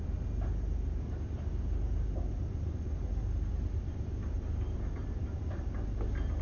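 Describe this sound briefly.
A roll-on/roll-off car ferry underway, its engines giving a steady low rumble.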